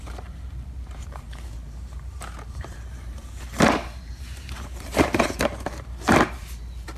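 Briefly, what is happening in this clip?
Plastic bag around a new chainsaw chain crinkling and rustling as it is handled, in short separate bursts.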